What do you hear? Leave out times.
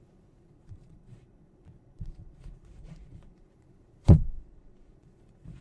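Trading cards and packaging being handled and tidied on a table: scattered light clicks and rustles.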